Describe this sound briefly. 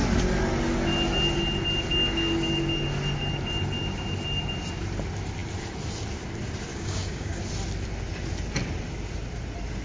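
Road traffic on a busy high street: cars and vans passing.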